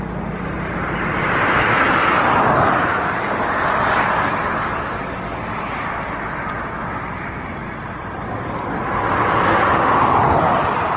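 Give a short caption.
Road traffic on a highway.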